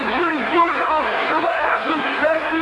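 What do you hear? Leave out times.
Only speech: a man talking without pause.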